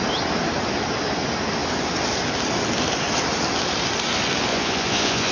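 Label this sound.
campfire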